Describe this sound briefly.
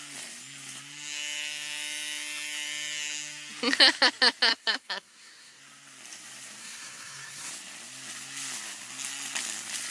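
Electric string trimmer running while cutting weeds, its motor whine dipping and recovering in pitch as the line bites into the growth.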